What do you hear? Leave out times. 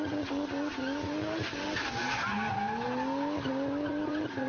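Drift car doing donuts on full lock.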